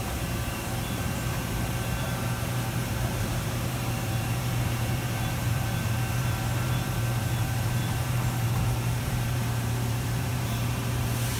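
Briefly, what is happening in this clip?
Fadal VMC-4020HT vertical machining centre running a test program, its axes traversing with a steady low hum.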